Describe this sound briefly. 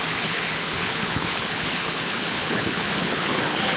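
Steady rush of water pouring over a shallow concrete weir.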